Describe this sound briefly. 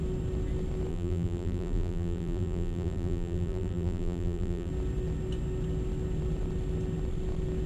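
Airbus A319 jet engines heard inside the passenger cabin: a loud, steady rumble with a constant hum running through it.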